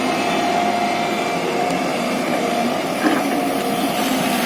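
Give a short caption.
JCB tracked excavator's diesel engine and hydraulics running steadily as it digs sand, with a steady whine over the engine and a few brief knocks scattered through it.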